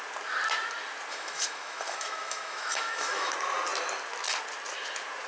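Paper envelope and card being handled in the hands: three short sharp paper sounds over faint room noise.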